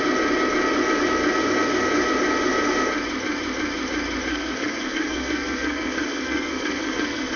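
RC model tank's sound unit playing a steady simulated engine idle through its speaker, joined by the whine of the gun barrel's elevation drive as the barrel lowers. The whine stops about three seconds in, leaving the idle alone.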